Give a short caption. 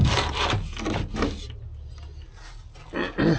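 Irregular knocks, taps and rustling of objects being handled and set down on a metal utility shelf.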